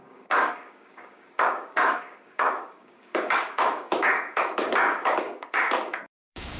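Several people's hand claps: a few single claps about a second apart, then quicker clapping that stops about six seconds in. Then comes about a second of steady hiss.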